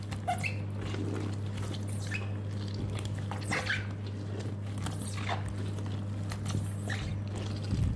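Hands squeezing wet, salted taro stems, pressing out their itchy juice: irregular wet squishes and crackles over a steady low hum.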